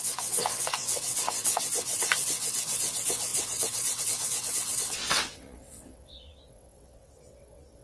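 2000-grit wet-and-dry paper, damp with WD-40, rubbed in quick back-and-forth strokes around a motorcycle's chrome fork tube to smooth out rust pitting, with a few short squeaks in the first couple of seconds. The rubbing stops about five seconds in.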